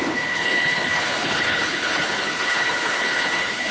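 Steady machinery noise in a cheese factory: an even hiss with a constant high-pitched whine.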